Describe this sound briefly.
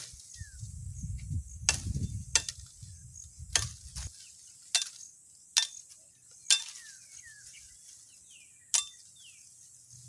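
A bolo knife chopping and trimming a bamboo stick.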